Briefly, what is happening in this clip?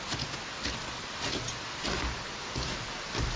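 Footsteps of a hiker wearing crampons on snow-covered wooden steps.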